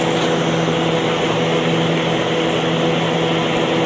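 Steady low hum with an even layer of hiss, and no distinct sounds standing out.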